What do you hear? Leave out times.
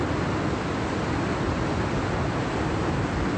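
Steady, even rush of surf and wind on a beach, with no distinct events.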